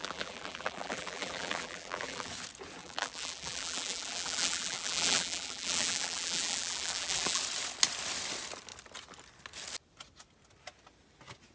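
Thin white plastic bag crinkling and rustling as hands open and handle it, with the soft cooler pack's fabric rustling too. The crinkling stops about nine and a half seconds in, leaving only faint small clicks.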